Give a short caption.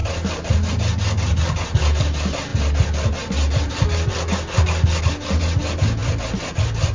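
Brazed tungsten carbide lathe tool bit rubbed back and forth by hand on a diamond sharpening plate.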